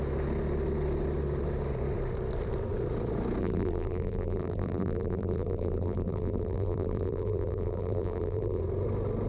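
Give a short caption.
Enduro motorcycle engine, heard from on the bike, running hard across snow; its pitch rises and falls again and again as the throttle is worked.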